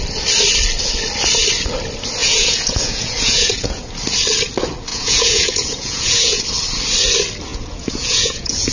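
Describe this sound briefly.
Uncooked rice grains swept by hand across an aluminium bowl and trickling into a pot of water.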